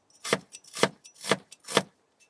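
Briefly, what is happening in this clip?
A cleaver chopping onion and garlic on a wooden cutting board.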